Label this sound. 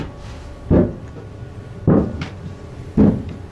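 knocking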